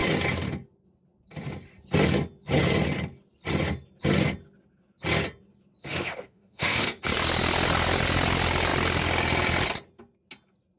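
Cordless impact wrench hammering trailer-hitch mounting bolts tight under a car: about ten short bursts, then one long burst of about two and a half seconds near the end.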